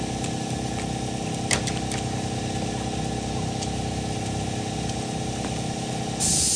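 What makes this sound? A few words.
engine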